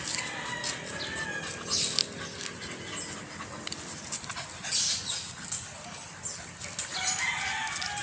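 A rooster crowing, once about half a second in and again near the end.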